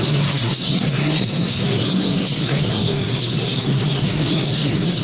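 Close-miked eating sounds: crackling and crunching of crispy fried pork skin being torn by hand and chewed, many small sharp crackles over a steady hiss.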